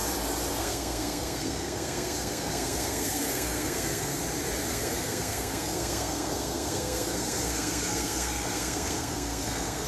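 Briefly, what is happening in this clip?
A field of dirt late model race cars' V8 engines running at racing speed around a clay oval, a loud, steady din of several engines at once.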